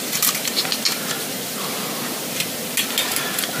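A few faint, scattered small clicks as fingers handle the scooter motor's end cap and its spring-loaded brush plate.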